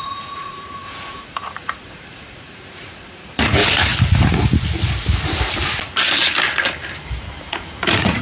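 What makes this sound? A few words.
hose spray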